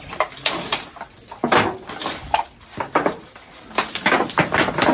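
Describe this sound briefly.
Irregular splashes of water and rubbing as a person scoops water from a bucket and washes and scrubs her legs, in bursts with short quiet gaps.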